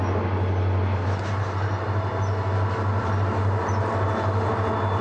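Freight train of open-top coal cars rolling past. The wheels on the rail give a steady, even rumble with a strong low hum.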